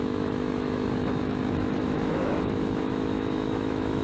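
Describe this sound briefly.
Zongshen ZS190 single-cylinder engine on a Grom-style motorcycle idling low, its idle set a little down.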